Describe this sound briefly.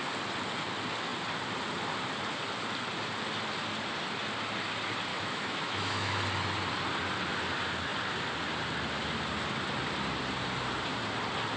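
Extremely heavy tropical monsoon rain pouring down, a steady rush of water.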